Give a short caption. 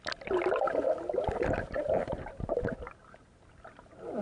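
Water sloshing and gurgling around a camera.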